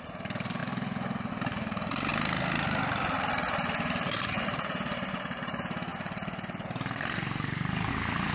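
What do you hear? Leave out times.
Homemade go-kart's small engine with a modified exhaust, running under throttle.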